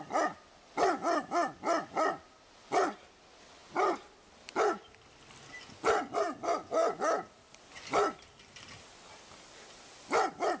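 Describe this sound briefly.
Ten-month-old Jämthund (Swedish elkhound) barking at a bear, baying it as a hunting dog does.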